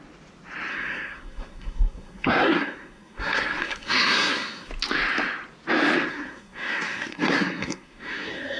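A man breathing hard and fast, a quick run of audible breaths in and out, catching his breath after a climb on a mountain bike.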